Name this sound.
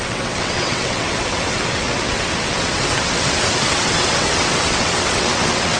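ambient noise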